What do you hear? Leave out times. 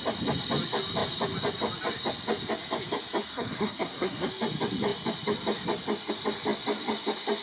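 Narrow-gauge steam tank locomotive hauling a train.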